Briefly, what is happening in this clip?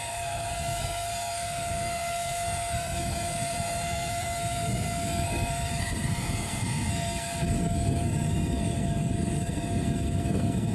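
Blade 300 CFX electric RC helicopter in flight: a steady high whine from its electric motor and drivetrain, with the buzz of the spinning main and tail rotors. The pitch rises and falls several times as it manoeuvres.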